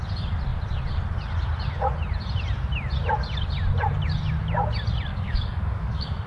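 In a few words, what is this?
birds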